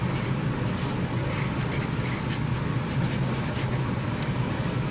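Green felt-tip marker scratching across poster paper in quick short strokes as words are written, over a low steady hum.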